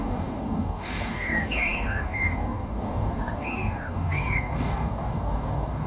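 A few short bird chirps, each a quick rise or fall in pitch, over a steady low rumble of outdoor ambience. The chirps come in a cluster from about a second and a half to four and a half seconds in.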